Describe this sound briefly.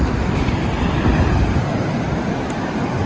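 Small ocean waves washing over a rocky shoreline in a steady hiss of surf, with wind buffeting the microphone in low rumbles.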